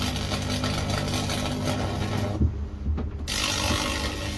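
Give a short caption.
High-voltage fractal (Lichtenberg) burning arc hissing and crackling with a steady electrical hum as it burns into soaked Sapele wood, switched on and off by a foot pedal.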